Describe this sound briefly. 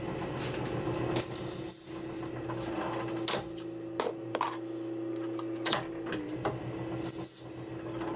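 Small bench lathe running with a steady motor hum as fountain-pen parts are turned.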